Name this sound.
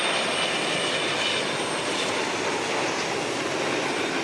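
jet engine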